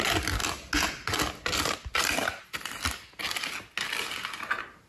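A wire hand whisk beating a custard or egg mixture, its wires scraping and clicking against the side of the container in short, irregular strokes, about three a second.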